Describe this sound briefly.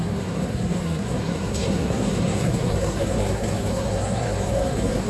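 Sinmag bread slicer running empty, its electric motor driving the reciprocating blade frame with a steady hum and whir; it runs smoothly.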